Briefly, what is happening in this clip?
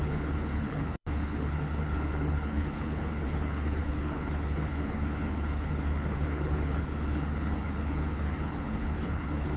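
Keisei 3050-series electric train running at steady speed, heard from inside the driver's cab.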